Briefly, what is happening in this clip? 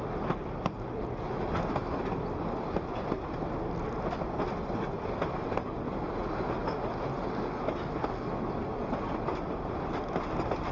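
Railroad car wheels rolling slowly on the track: a steady rumble and rattle of the running gear, with a sharp click or knock now and then.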